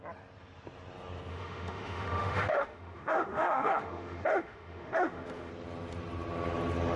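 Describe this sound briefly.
Rottweiler barking repeatedly at a protection-training helper.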